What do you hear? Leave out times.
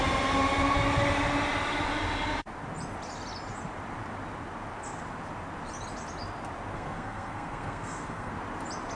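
A Merseyrail electric multiple unit pulling away.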